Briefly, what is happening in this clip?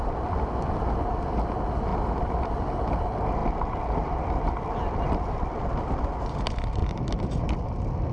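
Steady rolling noise of a recumbent trike moving along a concrete bike path, mixed with wind rushing over the trike-mounted camera's microphone.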